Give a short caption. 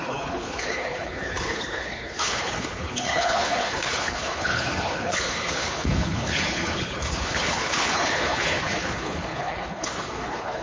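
Badminton rackets striking shuttlecocks on several courts in a reverberant sports hall, a quick run of sharp hits with heavier thuds now and then, mixed with short high shoe squeaks on the court floor and players' indistinct voices.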